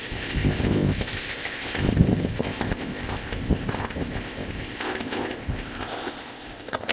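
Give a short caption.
Hardtail mountain bike rolling fast down a leaf-covered dirt singletrack: tyres crackling over dry leaves and the bike rattling over bumps, with wind rushing over the camera's microphone.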